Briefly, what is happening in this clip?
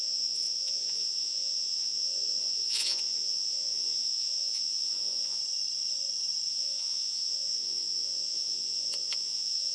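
Steady, high-pitched chorus of crickets or similar night insects in the forest canopy.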